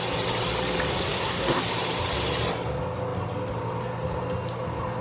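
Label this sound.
water tap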